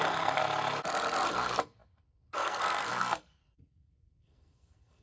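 A cordless power driver runs in three bursts, driving fasteners into a wooden deck joist: a short burst, then a long one of about two seconds, then one of about a second. Then it stops.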